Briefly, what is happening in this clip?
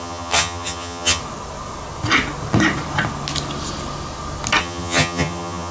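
K'nex plastic rods and connectors being snapped together by hand: an irregular string of sharp clicks and snaps.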